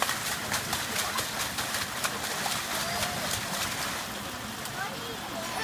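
Water splashing as children kick their feet in a shallow inflatable pool: rapid, repeated splashes through the first few seconds, thinning out toward the end, with faint children's voices.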